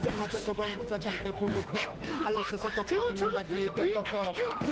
Sharing Youth Centre, Nsambya, Kampala, Uganda - Breakdance Project Uganda - beat boxing...
…after a day of making recordings with members of the Breakdance Project Uganda and its founding director, Abraham ‘Abramz’ Tekya, I catch up with a group “relaxing” in freestyle “beat boxing”…
26 July